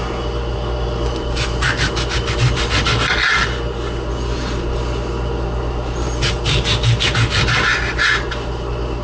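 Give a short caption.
A kitchen knife saws through a tomato in four bursts of quick back-and-forth strokes, cutting thin slices. Each burst ends with a sharper tap as the blade reaches the cutting board.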